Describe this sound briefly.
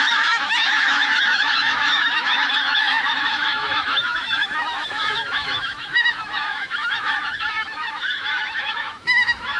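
A large flock of pink-footed geese calling overhead, a dense continuous chorus of high honks.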